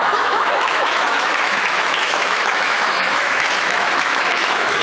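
A crowd applauding, a dense, steady clapping.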